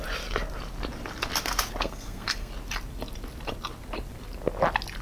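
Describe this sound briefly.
Close-miked eating: steady chewing and crunching of fried food, broken by four loud slurps of cold noodles in broth spread through.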